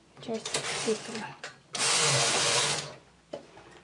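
Knitting machine carriage pushed across the metal needle bed to knit a row, a loud sliding rasp lasting about a second, starting about two seconds in.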